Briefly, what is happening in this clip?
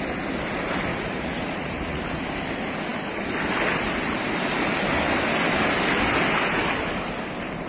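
Ocean surf: a steady rush of breaking waves and foam washing through the shallows.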